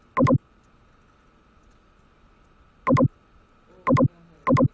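Computer mouse button clicks, each a quick press-and-release pair, about five times at irregular intervals.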